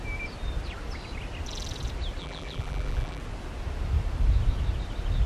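Small birds chirping in scattered short high calls, including a quick run of four notes about two seconds in, over a low wind rumble that grows stronger toward the end.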